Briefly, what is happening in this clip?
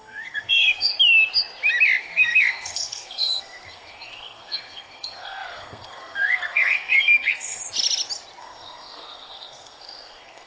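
Songbirds singing in four bouts of quick, high warbling chirps, with a faint steady background hiss.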